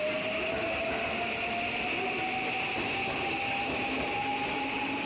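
Electric train pulling away from the platform, its traction motors whining in a tone that rises steadily in pitch as it speeds up, then cuts off near the end. Steady rumbling and hiss of the moving train lie under it.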